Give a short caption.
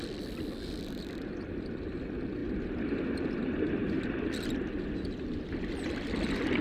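Steady low underwater rumble and rush of water.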